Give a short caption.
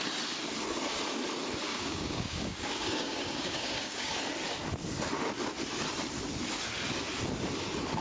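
Snowboard sliding and carving over packed snow: a steady scraping hiss, with wind on the microphone.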